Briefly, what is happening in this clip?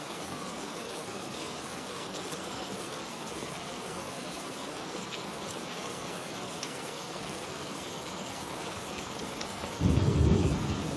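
Steady rain falling.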